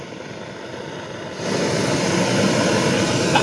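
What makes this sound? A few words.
camp stove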